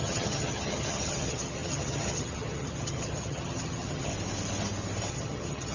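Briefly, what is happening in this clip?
Steady hiss and hum of a gas stove burner flame with skewered marinated chicken held in it, with a few faint crackles.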